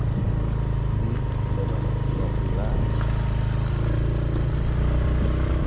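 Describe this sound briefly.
Motorcycle engine running at a steady speed while being ridden, a low even drone with road noise over it.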